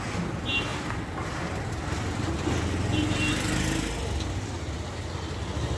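Street traffic: a motor vehicle's engine running close by, swelling about halfway through, over a steady background of outdoor noise, with a couple of brief high chirps.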